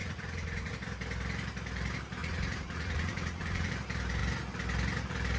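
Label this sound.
motorcycle engine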